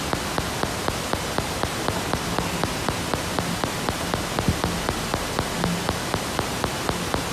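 Steady rapid ticking, about four evenly spaced ticks a second, over a faint hiss.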